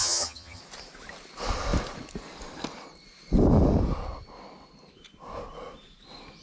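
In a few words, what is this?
fish splashing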